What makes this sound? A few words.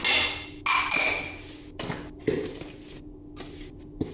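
dishes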